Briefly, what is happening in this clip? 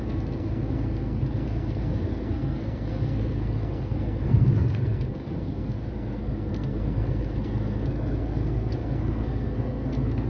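Car cabin noise while driving in rain: a steady low engine and tyre hum on a wet road, with scattered light taps of raindrops on the windshield.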